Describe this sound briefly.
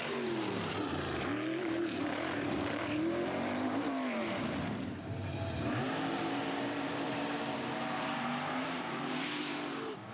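Mega truck engines running wide open at full throttle, revving up in pitch and falling back again and again as the trucks launch and accelerate.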